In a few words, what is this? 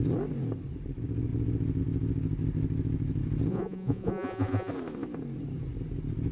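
motorcycle engine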